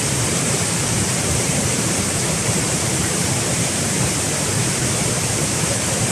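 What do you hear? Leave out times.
Rushing water of a rocky mountain stream cascading over boulders and small waterfalls, a steady noise.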